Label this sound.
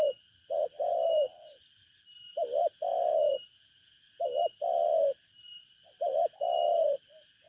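dove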